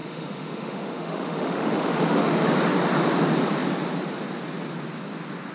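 North Sea surf breaking on the beach: an even wash of noise that swells about one and a half seconds in as a wave comes ashore, then eases off again.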